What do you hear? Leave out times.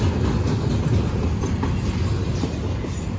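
Double-stack intermodal train's container well cars rolling past close by.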